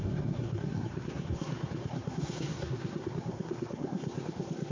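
A small engine running steadily at idle, a fast, even putter of low beats.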